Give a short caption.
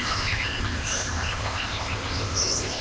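Small birds chirping in short, scattered calls, over a steady low hum of outdoor ambience.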